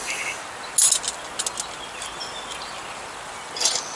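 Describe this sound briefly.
Small metallic clicks and clinks of a hand-held tube bender and a brake hard line being handled and bent, coming irregularly.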